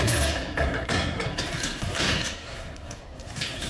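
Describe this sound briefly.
A series of knocks and a clatter of hand tools being handled in a workshop.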